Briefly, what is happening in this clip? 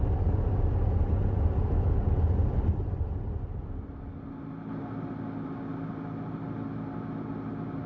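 Cessna 172's piston engine and propeller droning, heard inside the cockpit.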